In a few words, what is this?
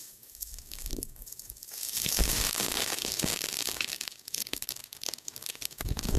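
plastic wrap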